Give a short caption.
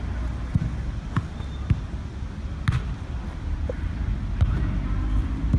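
Football being kicked and bouncing on grass during a foot tennis rally.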